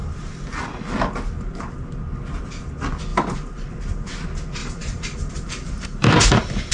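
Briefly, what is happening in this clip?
Chopped leeks and carrots and home-canned crushed tomatoes being added to a soup pot: scattered knocks and scrapes with wet plops and drips of the tomatoes.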